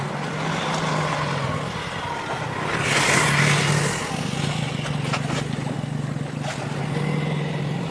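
Steady low engine drone from ships' engines heard across the harbour water, with a louder rush of noise about three seconds in.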